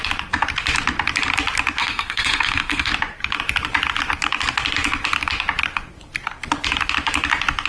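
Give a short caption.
Mechanical keyboard fitted with Alpaca linear switches being typed on quickly and without a break, a dense run of keystrokes with a few short pauses.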